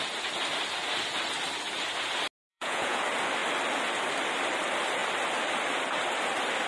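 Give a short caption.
Heavy rain pouring down steadily onto the road, lawn and hop vines, a dense even hiss of drops.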